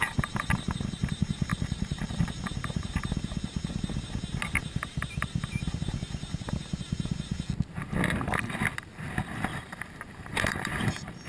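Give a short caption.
Fine rapid clicking of fly tackle, reel and line, over a low rumble while a hooked trout is played on a bent fly rod.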